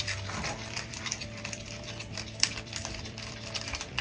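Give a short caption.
Light, irregular clicking and tapping of a small hand tool working out the hold-down screw of the pinion gear cover on a Redcat Gen 8 V2 RC crawler's plastic chassis.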